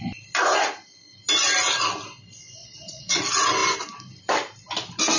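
A metal spatula scraping against a metal kadai in about six short, separate strokes, stirring boiled chickpeas into thick gravy.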